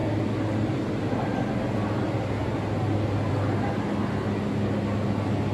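Steady low hum under a constant wash of background noise, with faint crowd chatter.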